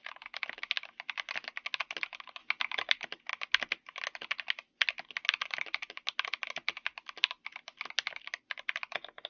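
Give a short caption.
Fast typing on a mechanical keyboard with stock, factory-lubed Gateron Oil King linear switches, Maxkey SA Black double-shot ABS keycaps, an FR4 plate and a Tofu60 aluminium case: a dense, continuous stream of key strikes.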